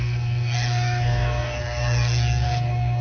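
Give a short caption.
Corded electric hair clippers with a half-inch number 4 guard buzzing steadily while cutting through short, tightly curled hair. A rasping hiss comes and goes over the buzz as the blades pass through the hair.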